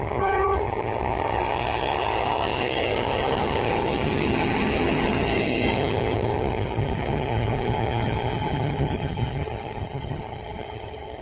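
A diesel multiple unit gives one short horn blast on approach, then passes close by with rising engine and wheel-on-rail noise and some clickety-clack, fading as it runs away.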